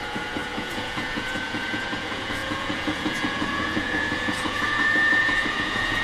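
Onboard running sound of a JR 701 series 5500 subseries electric multiple unit. The steady rumble of wheels on the rails carries a traction-motor and inverter whine that slowly rises in pitch as the train gathers speed.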